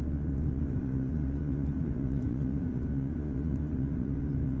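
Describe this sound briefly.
Aircraft cabin noise during descent to landing: a loud, even rush of engine and airflow noise with a steady low hum through it.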